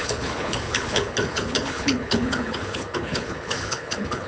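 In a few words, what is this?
footsteps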